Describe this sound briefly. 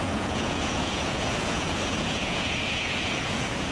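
Shinkansen bullet train passing through the station at speed without stopping.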